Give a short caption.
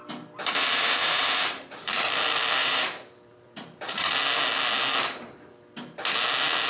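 Electric arc welder laying a series of short stitch welds on steel brackets.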